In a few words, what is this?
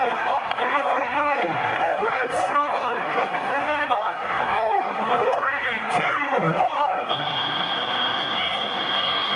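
crowd, buzzer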